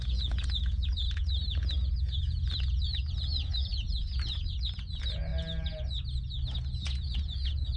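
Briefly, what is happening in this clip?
Many baby meat-bird chicks peeping together without pause, a dense chorus of short, high cheeps, over a low steady rumble.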